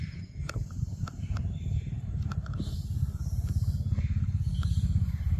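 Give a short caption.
Macaques eating ripe mango: scattered sharp, wet clicks and smacks of biting and chewing over a steady low rumble.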